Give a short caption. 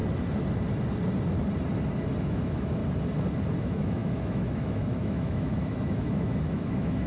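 Cabin noise inside an Embraer E175 regional jet climbing after takeoff: the steady low rush of its General Electric CF34 turbofan engines and airflow, with a thin steady whine on top.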